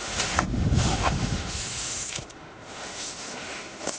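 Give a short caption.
Black board being slid out of a padded nylon board bag.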